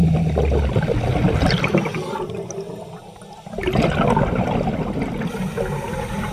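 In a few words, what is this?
diver bubbles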